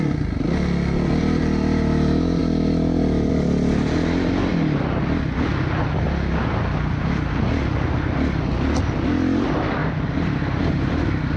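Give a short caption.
Dirt bike engine running under changing throttle on a trail ride, its pitch rising and falling.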